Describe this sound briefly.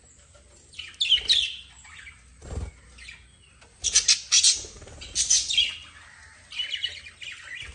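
A flock of budgerigars chattering.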